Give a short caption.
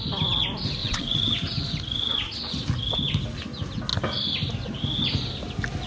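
A chick peeping over and over.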